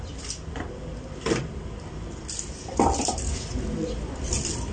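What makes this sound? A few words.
handling objects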